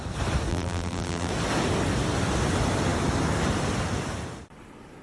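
Sea waves breaking and surging over a floating pier, a loud rushing surf with wind buffeting the microphone, which cuts off abruptly about four and a half seconds in.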